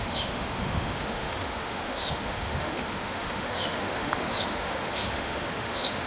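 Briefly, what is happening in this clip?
A small songbird calling.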